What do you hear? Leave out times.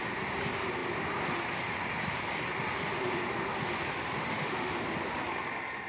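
Trenitalia Frecciarossa 1000 (ETR 400) high-speed train passing through the station at speed: a steady rush of wheels on rail and moving air.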